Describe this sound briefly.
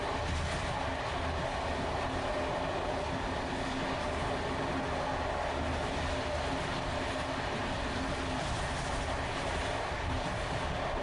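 Loud, rattling ride in a 1979-built ČD Bd264 passenger coach on worn Görlitz V bogies, heard through an open window: a steady rumble of wheels on rough jointed track, with scattered clicks at the rail joints. The bogies have run many kilometres since their last major maintenance, and the brake rigging bouncing on the uneven track makes the ride very noisy.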